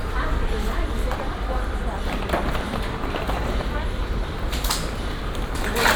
Rome, Roma Trastevere station - platform 2
(binaural) train arriving, idling and departing on one pair of tracks. second train only passing on the other side. their hum makes a storm of pulsing, bleeping sounds. announcements about delayed trains and sound coming form a cafe on the other side of the tracks